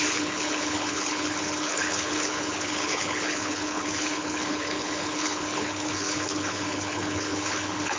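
Mashed white chickpea and potato masala frying in oil in a non-stick pan while a spatula stirs it: a steady sizzling hiss with a low hum underneath and a couple of light spatula clicks near the end.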